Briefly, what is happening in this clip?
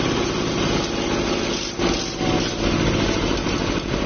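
Kubota ER-series single-cylinder diesel on a ZK6 walking tractor idling just after a hand-crank start, throttled back down.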